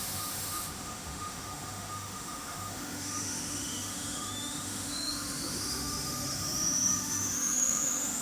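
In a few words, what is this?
CNC router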